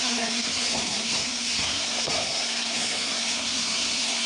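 Fried rice sizzling in a hot frying pan as it is stirred and tossed with a spatula, with about three light knocks of the spatula against the pan.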